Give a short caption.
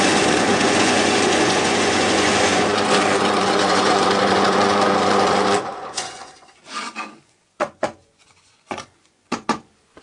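Parkside bench drill press running, its Forstner bit boring a hinge-cup hole into a chipboard panel.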